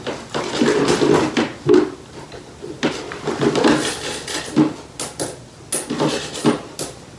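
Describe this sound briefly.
Scattered soft knocks, clicks and rustles of someone handling and moving objects, with short pauses in between.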